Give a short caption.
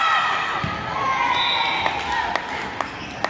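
A girls' volleyball rally in a gymnasium: high voices calling out from the court and sidelines.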